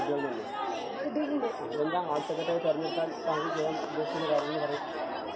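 Many voices talking over one another: the steady overlapping chatter of a group of people, with no one voice standing out.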